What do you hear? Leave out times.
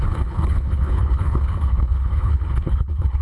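Steady low rumble of wind and ride vibration on a bike-mounted camera's microphone as a bicycle rolls over a rough dirt trail, with frequent small rattles and knocks from the bike over the bumps.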